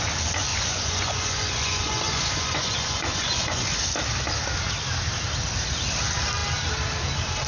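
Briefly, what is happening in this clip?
Pigs rooting through plastic litter, giving scattered crinkles and crackles over a steady low hum.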